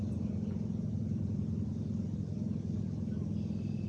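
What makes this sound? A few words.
engine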